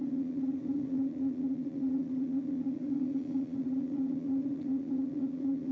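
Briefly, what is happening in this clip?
Steady droning hum inside the cabin of a Boeing 777-200 parked at the gate, with one strong low tone and fainter overtones above it that hold even throughout.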